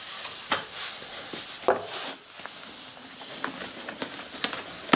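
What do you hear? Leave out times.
Hands rustle and handle paper while packing wrapped charge bags into a paper firework-shell casing.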